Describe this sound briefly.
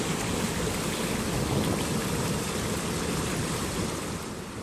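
Flash-flood water rushing and churning over rocks and through a broken wire fence.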